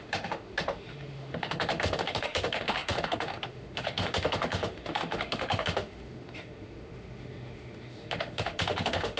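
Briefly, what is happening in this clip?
Fast typing on a computer keyboard, rapid key clicks coming in bursts broken by short pauses.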